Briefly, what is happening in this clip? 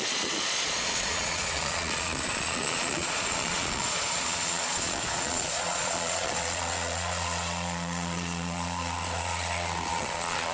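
Cessna 208 Grand Caravan floatplane's PT6A turboprop running as the aircraft taxis: a steady high turbine whine with a propeller drone.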